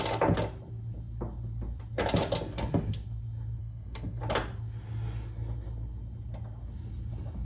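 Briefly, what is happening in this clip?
Hand tool working a bolt on a metal L bracket: a string of irregular clicks and knocks.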